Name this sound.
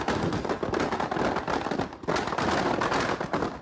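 firecrackers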